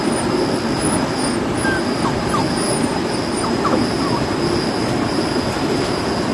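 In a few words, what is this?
insects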